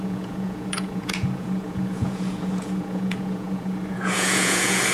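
A few light clicks as the small parts of a vape atomizer are handled, then, about four seconds in, a louder steady hiss, all over a low steady hum.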